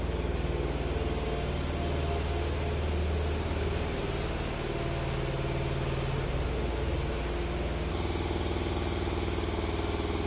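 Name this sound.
lift truck engine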